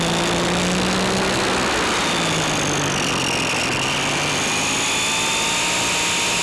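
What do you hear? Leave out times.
Electric motor and propeller of a GWS Beaver RC model plane, heard up close from on board.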